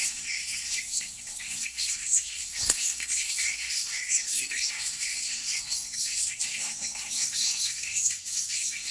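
Swiftlet calls: a dense, continuous high twittering from the swiftlet house's lure-call tweeters, played on first switch-on to draw in the swiftlets circling the building. One sharp click about two and a half seconds in.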